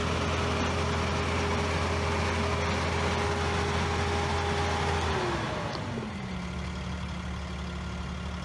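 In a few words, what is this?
tractor engine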